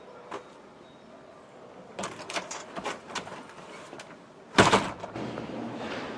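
Glass-panelled entrance door being opened: a click of the handle, then a series of clicks and rattles as the door swings open, followed by a loud thump about four and a half seconds in.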